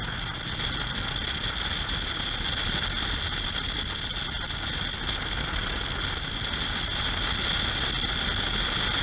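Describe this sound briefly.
Touring motorcycle under way on an open road.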